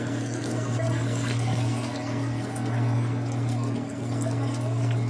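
Dirty wash water pouring from a portable twin-tub washer's drain hose into a partly filled stainless steel sink, over a steady low hum.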